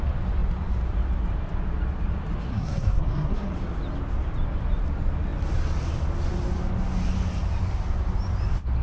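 Wind buffeting the microphone: a steady low rumble with rough rustling, and a high hiss that comes in for about three seconds around the middle.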